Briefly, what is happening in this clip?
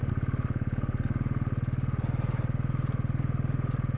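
Royal Enfield Classic 350's single-cylinder engine running steadily as the motorcycle rides a rough dirt trail.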